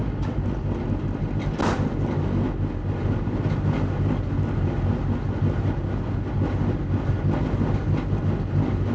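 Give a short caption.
Race-prepared VW Beetle's air-cooled flat-four engine idling steadily, heard from inside the stripped, caged cabin.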